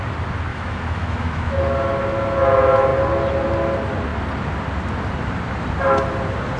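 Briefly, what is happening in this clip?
Amtrak Sunset Limited locomotive sounding its multi-tone air horn in the grade-crossing pattern: long, long, short, long, over a steady low rumble. It signals a train approaching a crossing.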